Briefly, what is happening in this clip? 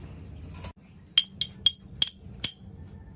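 Kitchen utensils clinking: a few dull knocks.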